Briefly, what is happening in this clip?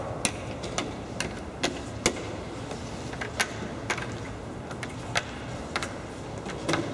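Irregular sharp clicks and clacks of draughts pieces being set down on boards and clock buttons being hit during blitz play.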